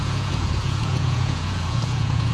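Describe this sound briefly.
Motorcycle engine running steadily while riding, heard from the saddle, with a constant rush of wind and tyre noise on a muddy road.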